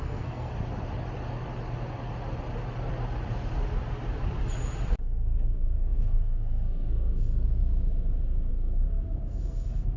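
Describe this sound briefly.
Steady rumble of motor traffic or a vehicle engine, with a hiss of road noise.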